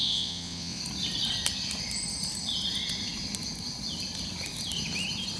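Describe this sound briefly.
Birds singing and calling at dusk, with chirping insects, over the scattered crackles and pops of a small wood campfire.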